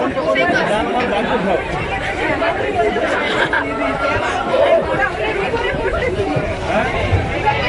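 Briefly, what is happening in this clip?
Several people talking at once, overlapping chatter with no one voice standing out.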